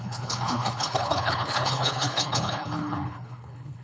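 Audience applause, faint on an old broadcast recording, swelling and then dying away near the end, over a steady low hum.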